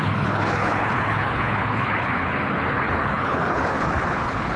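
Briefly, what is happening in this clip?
Lorries and cars passing close by on a dual carriageway.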